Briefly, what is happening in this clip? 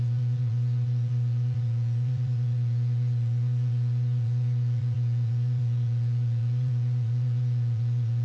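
A steady low hum: one unchanging pitched tone with fainter overtones above it, and no mechanical clicks from the linkage work.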